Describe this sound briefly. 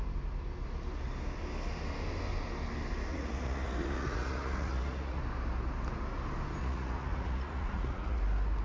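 Road traffic heard from a moving bicycle: a steady hiss of traffic that swells and fades a few times as vehicles pass, over a constant low rumble of wind on the microphone.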